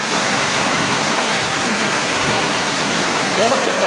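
Waterfall pouring down a rock face: a loud, steady rush of water.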